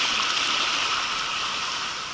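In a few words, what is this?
shore water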